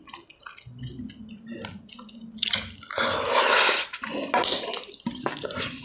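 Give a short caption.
Close-up wet mouth sounds of eating boiled pork and cabbage by hand: chewing, lip smacking and sucking the food off the fingers, in many small clicks and squishes.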